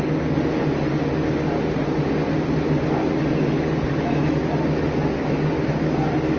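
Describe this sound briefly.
Electric fan running steadily: a constant low hum with an even airy hiss.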